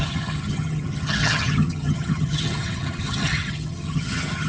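Small waves lapping and splashing at the water's edge, swelling a couple of times, over an uneven low rumble.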